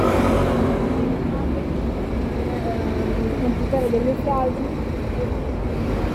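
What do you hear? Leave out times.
Street traffic.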